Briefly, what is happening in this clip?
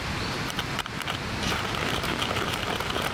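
Coffee grounds being crushed in a ridged ceramic suribachi with a wooden pestle, a continuous gritty grinding and scraping full of small cracks as the grounds are worked finer.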